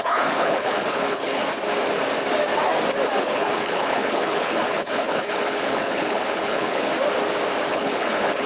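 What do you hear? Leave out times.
Common kingfishers calling.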